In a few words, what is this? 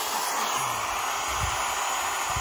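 transfer pump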